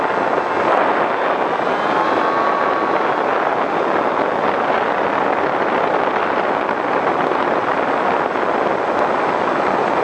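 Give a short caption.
Brushless electric motor and propeller of a Skywalker V6 FPV plane (910kv motor) heard from the onboard camera: a steady whine over loud rushing wind.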